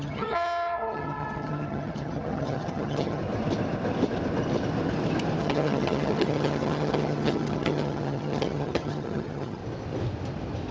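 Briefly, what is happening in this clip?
Container freight train passing close by.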